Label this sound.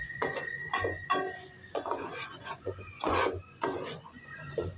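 spatula stirring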